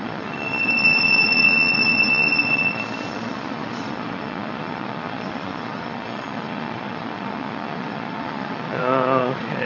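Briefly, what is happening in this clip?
Steady background rumble of a freight train drawing near but not yet in view.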